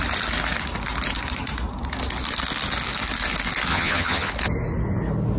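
Plastic bags and a paper shopping bag crinkling and rustling as bread is handled inside them, with a short lull near the middle. The crinkling cuts off abruptly near the end, leaving a quiet steady hum.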